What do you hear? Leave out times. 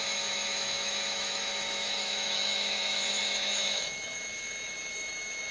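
DC motor of a Feedback DCM150F servo trainer running: a steady whine of several held tones over a hiss.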